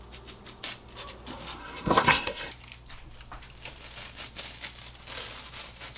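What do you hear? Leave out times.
Skin of a monkeyface prickleback being pulled off by hand on a wooden cutting board: a run of small wet crackles and tearing sounds.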